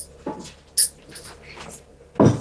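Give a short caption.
Steel dishes, cups and a serving pot clinking and being set down as food is served, in a handful of short clicks and knocks.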